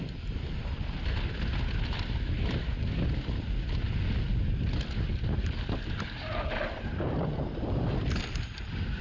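Wind rushing over a mountain biker's camera microphone on a fast downhill run, mixed with the tyres running over loose, dusty dirt. The bike rattles and knocks over bumps throughout.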